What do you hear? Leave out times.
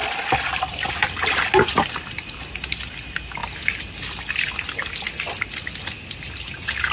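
Water trickling from a garden hose onto a wooden board and wet ground as leafy herbs are rinsed under it, with scattered light clicks and one sharp knock late on.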